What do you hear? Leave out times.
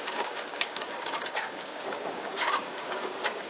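Endless ratchet strap being tightened: the ratchet clicking in quick runs with short pauses between strokes as it draws the snowmobile's rear suspension skid forward.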